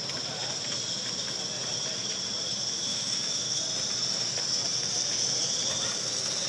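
Live-steam 16mm-scale narrow-gauge model locomotive running past with a steady steam hiss, its wagon wheels clicking over the track, over background hall chatter.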